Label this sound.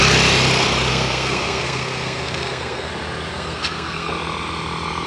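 motor scooter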